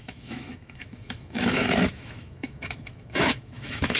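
Cardboard box being worked open: its flaps and slit packing tape rub and scrape in a few short rasping bursts, the longest about one and a half seconds in.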